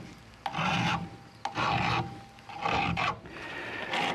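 Flat file rasping across a chainsaw chain's depth gauges (rakers), taking each one down with a single short stroke: about five strokes roughly a second apart, with light clicks between some of them.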